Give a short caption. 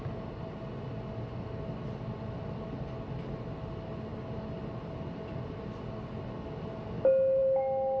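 SkyTrain car standing at a station, its onboard equipment giving a steady hum.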